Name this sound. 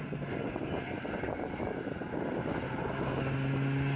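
race car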